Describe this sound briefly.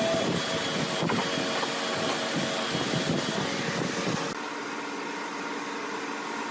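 A handheld electric power tool running along a solid-wood slab tabletop, with a steady whine and a few knocks.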